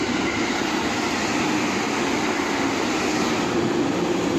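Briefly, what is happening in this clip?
Electric trains running on the tracks beside the platform.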